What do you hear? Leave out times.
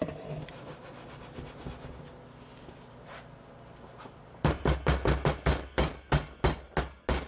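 Silicone-lined soap loaf mold in a wire basket banged down on a hard surface: a few single knocks.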